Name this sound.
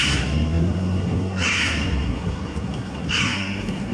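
crow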